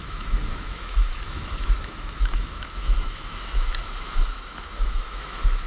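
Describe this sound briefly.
Surf and churning water washing around a stand-up paddleboard.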